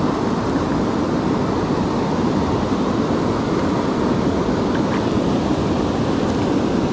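Steady rush of a mountain stream, water pouring over a small cascade into a pool.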